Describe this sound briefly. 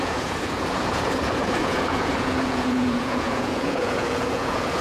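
Freight train passing close by: the rumble builds as the locomotive approaches.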